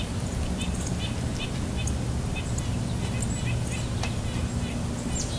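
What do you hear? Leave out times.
White-tailed deer feeding at close range.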